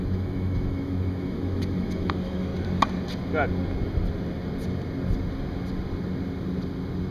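A tennis ball bouncing on a hard court and then struck with a backhand: two sharp pops under a second apart, the racquet hit the louder, over a steady low background rumble.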